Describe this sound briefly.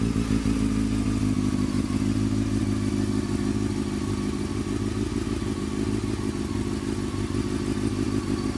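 Honda CBR600F inline-four idling steadily through an Akrapovic carbon slip-on muffler, an even, settled idle that the owner rates as good.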